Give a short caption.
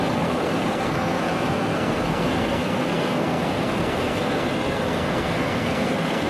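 Helicopter engine and rotor noise heard from inside the cabin in flight: a loud, steady drone with a faint even hum running through it.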